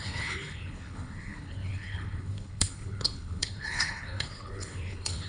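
Crows cawing several times, with scattered sharp clicks and a steady low hum underneath.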